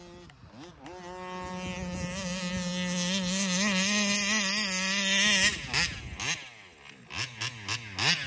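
Taylor 35cc reed-valve two-stroke engine of a large-scale RC car running at steady high revs and growing steadily louder. About five and a half seconds in its pitch drops away, followed by a few short revs up and down near the end.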